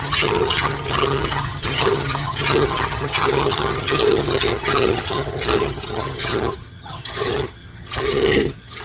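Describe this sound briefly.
Hand milking a cow into a steel bucket.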